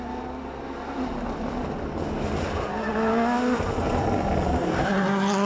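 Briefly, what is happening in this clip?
Rally car engine driven hard through a tarmac hairpin, the revs rising and falling with repeated gear changes and lifts.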